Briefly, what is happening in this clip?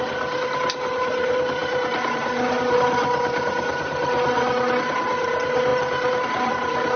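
Rubber kneading mixer running steadily, a constant mechanical whine from its drive while the rotors churn a mass of rubber compound, with a few sharp ticks.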